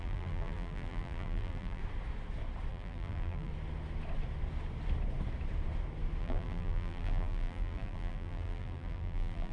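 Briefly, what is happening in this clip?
A Jeep creeping along a rough dirt trail.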